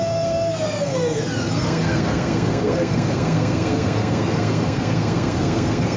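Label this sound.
machine spindle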